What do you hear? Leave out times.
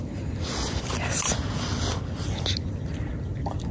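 A dog biting into a raw chicken egg, the shell crunching.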